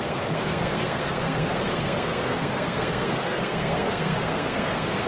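Shallow forest stream, its water rushing steadily. It cuts in abruptly just after the start.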